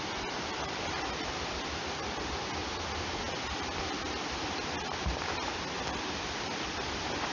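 Steady rushing of a waterfall and creek below, an even noise without gusts. A single low thump about four and a half seconds in.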